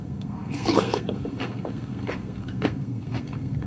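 A person eating hot pot close to the microphone. There is one loud bite about a second in, then short wet chewing clicks and smacks, with a faint steady low hum underneath.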